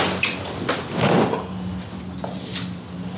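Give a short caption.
Objects being handled at a kitchen table: rustling swishes and knocks.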